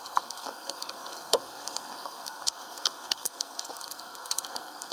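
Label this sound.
bird pecking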